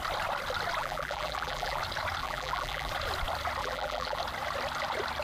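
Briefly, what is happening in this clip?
Water rushing and splashing over rocks in a small cascade.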